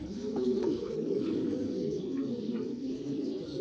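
Domestic pigeons cooing, a steady low murmur.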